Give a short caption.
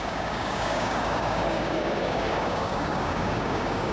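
Heavy lorries, Volvo FH and Scania tractor units, driving past one after another on a wet road: diesel engines and tyre spray swelling and fading as each passes.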